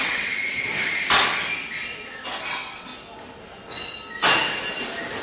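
Loud metallic clanks with ringing: four sharp strikes at irregular intervals over a noisy background.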